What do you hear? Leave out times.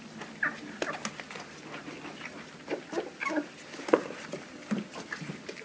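A litter of kuvasz puppies eating raw food together: faint, irregular wet chewing, smacking and lapping clicks.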